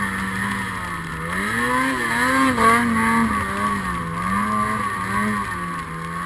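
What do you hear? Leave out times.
Snowmobile engine running under throttle while the sled ploughs through deep powder.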